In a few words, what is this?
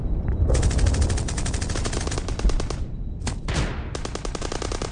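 machine gun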